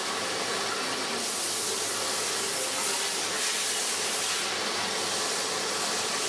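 Mobile laser welding machine running during mold repair welding: a steady hiss with a faint hum.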